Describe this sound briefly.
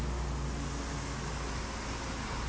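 Heavy goods trucks driving past on a wet highway: a continuous low engine rumble with tyre noise from the wet road.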